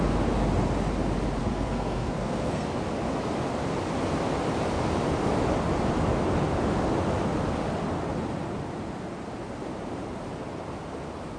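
Ocean surf: a steady rushing wash of waves that fades out over the last few seconds.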